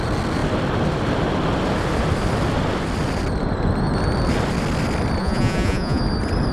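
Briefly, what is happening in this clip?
Electric RC plane heard from its onboard camera in flight: the Turnigy D3536 brushless motor and 8x6 propeller give a high whine that wavers in pitch with throttle, over loud, steady wind rush.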